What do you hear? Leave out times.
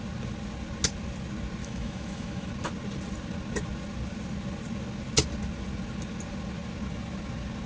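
A small plastic spice packet crinkling and rattling as seasoning powder is shaken out of it over pork chops in a stainless steel bowl, with scattered short clicks spread through, over a steady low hum.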